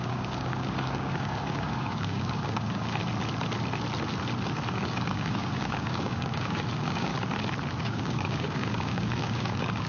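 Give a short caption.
Honda Super Cub C125's small single-cylinder four-stroke engine running steadily under way.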